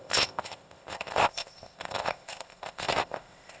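Claw hammer driving a round-headed nail through the tin roof sheeting into the wooden roof frame. Two hard strikes with a short metallic ring come at the start, then lighter knocks and taps.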